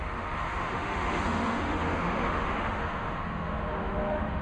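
Steady road noise of a car driving slowly along a street: engine rumble and tyre noise.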